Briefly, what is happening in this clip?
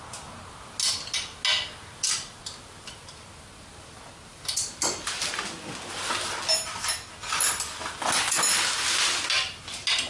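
Metal hand tools clicking and clinking on the exhaust header nuts of a Honda CBR250R MC19 as they are tightened, in irregular clusters of sharp clicks.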